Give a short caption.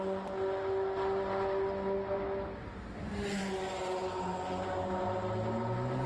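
Race car engines running at high revs as cars pass on the circuit, with a steady, loud engine note.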